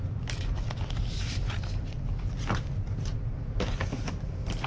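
Paper and cardboard being handled: scattered rustles and light taps as printed setup-guide cards and the lid of a cardboard box are moved, with a sharper tap about a second before the end. A steady low hum runs underneath.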